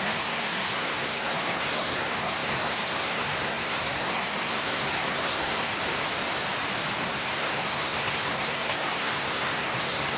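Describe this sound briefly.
Steady insect chorus in tropical forest: one constant high-pitched drone over an even hiss, with no distinct calls or knocks.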